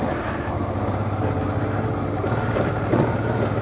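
Honda Transalp motorcycle engine running steadily at low speed on a gravel track, with wind noise on the microphone.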